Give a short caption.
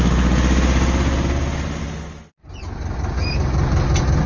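Ursus C-330M tractor's two-cylinder diesel engine running steadily.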